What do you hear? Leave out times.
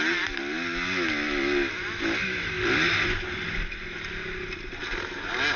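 Motocross dirt bike engine heard from on board, its revs climbing and dropping over and over with throttle and gear changes.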